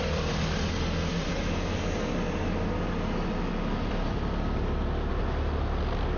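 Steady rumble of a moving vehicle, road and engine noise, without a break.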